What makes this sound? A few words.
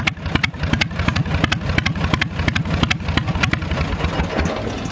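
tractor engine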